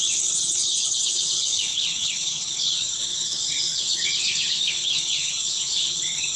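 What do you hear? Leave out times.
Insects and birds chirping: a steady high trill under many quick, repeated chirps.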